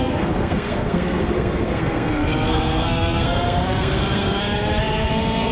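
IAME X30 125cc two-stroke kart engine coming off full throttle right at the start, its pitch dropping sharply as the driver lifts for a corner. About two and a half seconds in it comes back on the throttle and the pitch climbs steadily as the kart accelerates out of the corner.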